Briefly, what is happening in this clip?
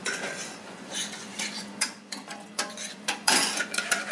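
Metal kitchenware clattering: tongs, saucepans and utensils knocked and scraped on a stainless-steel counter and gas stove, in many irregular sharp knocks, with stirring in a saucepan. A steady low hum runs underneath.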